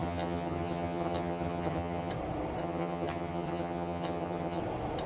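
Turn-signal indicator ticking steadily about twice a second inside a truck cab, over the steady hum of the truck's engine and road noise while turning.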